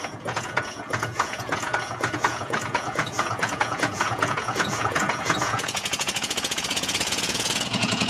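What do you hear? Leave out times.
Hand-cranked Petter single-cylinder diesel engine catching and picking up speed, its separate firing beats coming faster until it runs steadily.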